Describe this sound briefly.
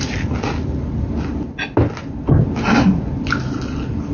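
Close-up chewing and crunching of a crispy Thai salad of crispy fish, crispy pork and pork rinds.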